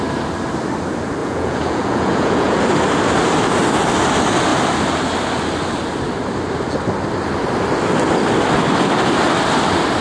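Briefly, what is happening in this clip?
Ocean surf breaking on a beach.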